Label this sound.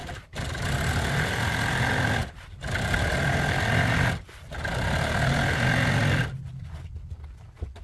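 sewing machine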